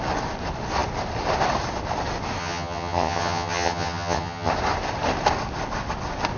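Paper towel rustling and rubbing in irregular strokes as gloved hands wipe an old brake caliper piston clean.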